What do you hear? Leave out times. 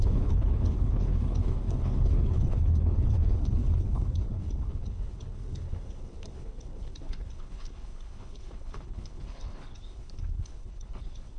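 Inside a Honda Civic's cabin.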